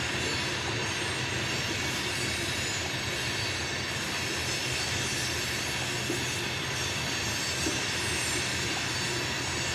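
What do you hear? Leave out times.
Loaded coal hopper cars rolling around a curve on a steel trestle, a steady rumble with high wheel squeal from flanges grinding against the curved rail.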